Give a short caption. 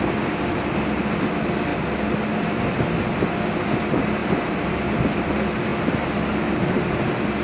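Steady drone of a ship's engines and machinery under way at sea: several steady low hums over an even noise.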